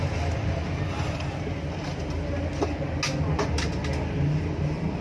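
Steady low background rumble, with a few sharp clicks about two and a half to three and a half seconds in.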